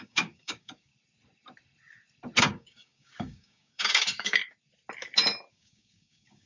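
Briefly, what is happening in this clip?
Screwdriver tapping and prying at a brake-line retaining pin on a truck's upper brake-line bracket, working it loose: a series of irregular sharp taps and clicks.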